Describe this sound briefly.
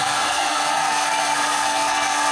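CNC router spindle running with a steady whine while its cutter mills outlines into a white-faced wooden panel, over a hiss from the cut.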